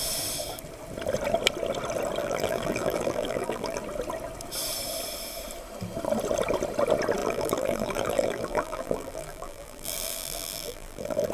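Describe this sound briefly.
Scuba diver breathing through a regulator underwater, about six breaths. Each breath is a short hiss on the inhale.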